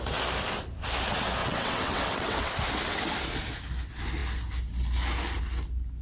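Tissue paper and a paper gift bag rustling and crinkling as hands dig through them. The rustling is strongest for the first four seconds and dies down over the last two.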